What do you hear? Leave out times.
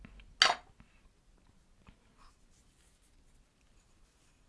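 Kitchen containers being handled on a table while salt and seasoning are fetched.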